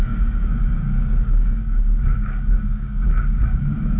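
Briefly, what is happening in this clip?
Porsche 911 (996) water-cooled flat-six engine heard close up from the rear engine lid while driving, loud and steady.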